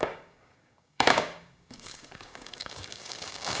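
Hard plastic graded-comic slabs being handled: a short, sudden plastic rustle a little over a second in, then soft crinkling and small clicks that build toward the end.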